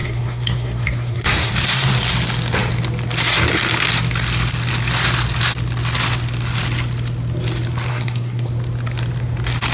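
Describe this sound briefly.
Food-prep handling: a plastic bag crinkling in irregular stretches, and chopsticks clicking against a ceramic bowl while an egg is beaten, over a steady low hum.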